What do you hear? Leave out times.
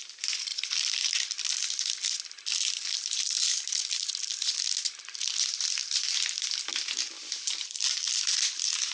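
Clear plastic wrapping and bags crinkling and rustling in irregular bursts as hands handle and open them, with a few sharp clicks.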